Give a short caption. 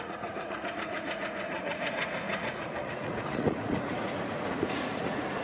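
A WDM-3A diesel-electric locomotive passing under power, its ALCO engine chugging, with wheels clattering over the rail joints as the passenger coaches roll by. The sound grows gradually louder as it approaches.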